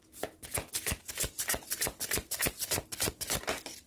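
A deck of angel-number oracle cards shuffled by hand: a quick run of card flicks, about six a second, that stops shortly before the end.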